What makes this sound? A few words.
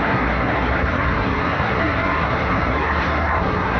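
wind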